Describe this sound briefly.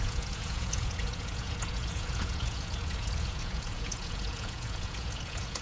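Steady trickle of water running into a small pond.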